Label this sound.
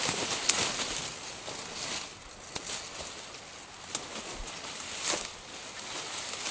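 brush rustling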